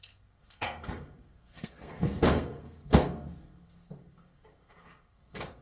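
Parts of a Maytag A512 washer being handled, giving a series of knocks and clunks, the loudest about three seconds in.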